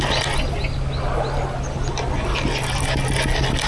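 Baitcasting reel being cranked, a steady low whir from the spool and gears while a stickbait is retrieved. A quick run of small ticks comes about three seconds in.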